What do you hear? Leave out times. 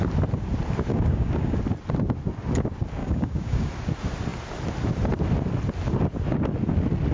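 Wind buffeting the microphone over the wash of surf.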